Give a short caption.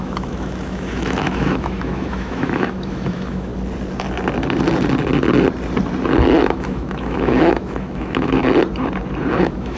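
Close-up chewing of compressed cornstarch chunks: a crunching, rasping sound with each chew.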